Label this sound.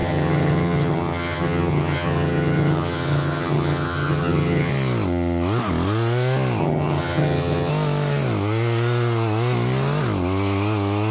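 chainsaw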